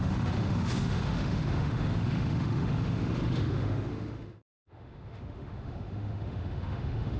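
Street traffic: a steady rumble of passing vehicle engines. A little past halfway it fades out to brief silence, then fades back in.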